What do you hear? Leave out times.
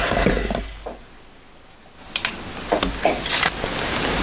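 Electric hand mixer winding down.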